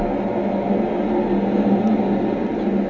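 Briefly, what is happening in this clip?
Gilmour Space Eris rocket lifting off.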